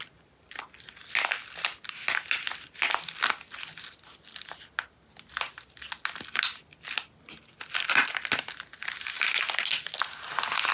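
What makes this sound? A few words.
soap wrapper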